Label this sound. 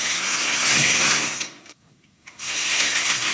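curtain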